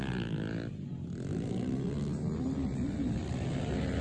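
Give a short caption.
Several pit bikes racing, their small single-cylinder four-stroke engines overlapping as they rev up and down through the gears.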